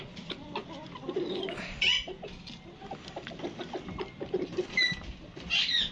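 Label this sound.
birds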